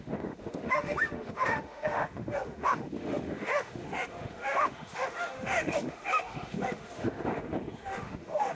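A dog barking again and again, about two barks a second, while it runs and jumps the hurdles of an agility course.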